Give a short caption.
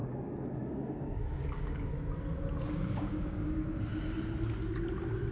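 Muffled pool water heard as if from underwater.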